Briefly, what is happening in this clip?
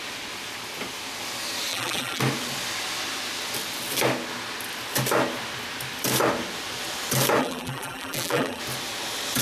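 Kitchen knife slicing through a raw onion and knocking on a plastic cutting board.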